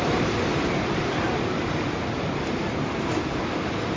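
Steady low background noise of ocean surf and wind, even throughout, with no distinct knocks or clicks.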